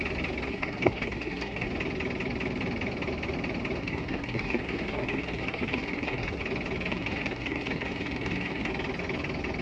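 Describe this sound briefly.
Pickup truck engine idling steadily close by.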